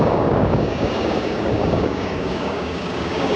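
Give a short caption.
Jet engines of a Boeing 737 airliner flying overhead, a steady, loud rumble.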